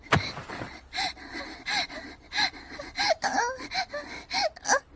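A young woman's voice moaning and gasping: a sharp breathy gasp at the start, then a run of short moans that come faster toward the end.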